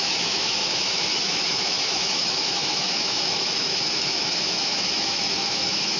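Band sawmill running with a loud, steady high-pitched whine over a hiss.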